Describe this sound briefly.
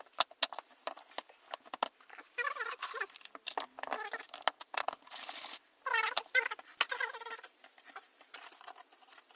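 Metal parts of an old hand drill being handled and set down on a workbench: scattered clicks and clinks, with several short wavering squeaks in between.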